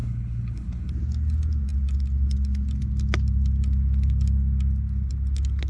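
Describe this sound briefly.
Wood campfire crackling.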